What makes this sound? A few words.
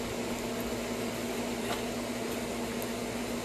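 machine hum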